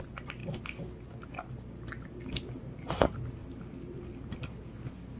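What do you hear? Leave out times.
A curly-coated dog eating soft rice and beef-radish soup from a bowl. It makes faint wet chewing and mouthing sounds.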